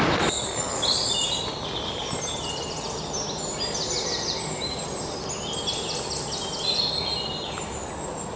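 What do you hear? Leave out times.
A fork beating eggs against a pot.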